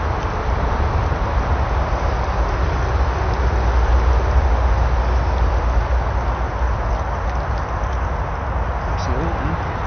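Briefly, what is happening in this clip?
Shallow stream running: a steady rush of flowing water.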